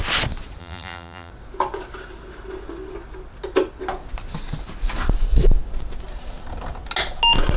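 Clicks and knocks of a 5.25-inch floppy disk being handled and loaded into an Apple II disk drive. Near the end comes a sharp click and a short beep as the Apple IIe powers on, and the floppy drive starts running.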